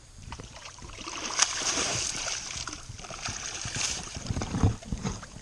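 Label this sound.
fish splash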